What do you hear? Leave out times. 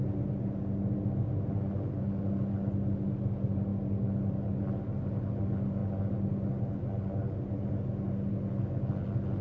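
Steady machine hum that holds one low pitch, even throughout, like an engine running at idle.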